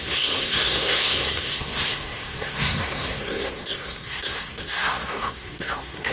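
Metal spatula stirring and scraping spice masala that is frying and sizzling in oil in a steel kadhai, in repeated strokes. In the second half a few sharp clinks of metal on the pan stand out.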